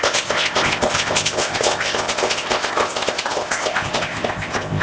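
A small crowd applauding, many hands clapping irregularly, right after a ribbon is cut.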